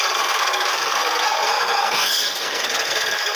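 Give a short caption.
Electric power saw cutting wood in repeated cuts. During each cut the motor's whine sinks slowly in pitch as the blade drags.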